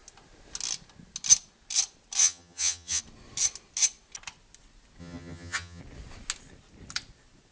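Socket ratchet wrench clicking in a quick run of even strokes, about two to three a second, as it loosens the positive battery cable's terminal nut on the starter, then a few stray clicks and handling knocks.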